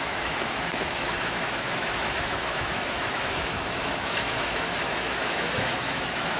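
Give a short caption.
Small outboard motor on an inflatable dinghy running steadily, a low even hum over the hiss of water and wind.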